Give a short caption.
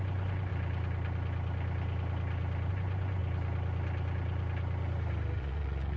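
Compact tractor engine idling steadily.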